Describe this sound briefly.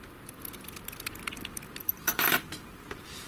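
Small metal parts of a motor and gearbox clicking and clinking as they are handled.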